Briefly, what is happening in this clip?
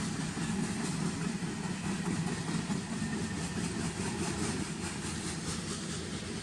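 Cars of a mixed freight train (steel-coil cars, gondolas, tank cars) rolling past close by: a steady, loud noise of steel wheels running on the rails.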